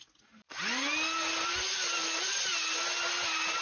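Electric drill with a paddle mixer spinning up about a second in and running at a nearly steady speed that wavers slightly under load, stirring a bucket of clay adhesive mortar to break up lumps.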